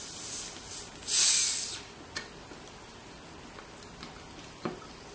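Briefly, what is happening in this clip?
Handheld manual can opener on a sealed Coca-Cola can: a sharp click as the cutting wheel bites into the lid.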